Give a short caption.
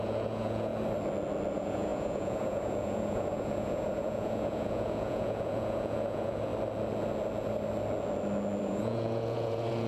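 HobbyZone Super Cub RC plane's electric motor and propeller running steadily, heard from on board with wind rushing over the airframe. The motor's pitch shifts several times.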